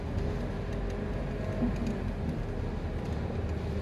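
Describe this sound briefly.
Interior running sound of a Scania K230UB bus with a ZF Ecomat 6HP504C automatic gearbox under way: steady engine and driveline hum with road noise.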